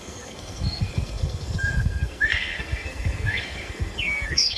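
Wild birds giving a string of short, chattering contact calls, with quick runs of repeated notes near the start and again near the end. Wind rumbles on the microphone underneath.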